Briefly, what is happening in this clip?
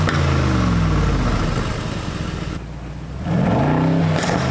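Mercedes-AMG W463A G63's twin-turbo V8 revved repeatedly in place through an Fi Exhaust Ultra Edition valvetronic muffler: about a dozen blips, each rising and falling back to idle. In the later revs the exhaust valves are open.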